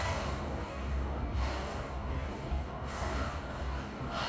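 Heavy breathing of a woman exercising hard, with a sharp, hissy breath about every second and a half as she works through lunges.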